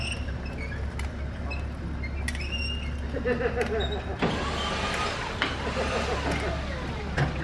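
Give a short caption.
Turbo Systems chip conveyor running: the three-phase gear motor hums steadily while the hinged steel belt travels.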